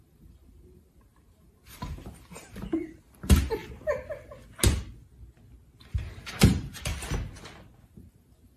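Thumps and bumps of a kitten and a German Shepherd play-fighting on a wooden floor, with three heavy knocks about a second or two apart in the middle.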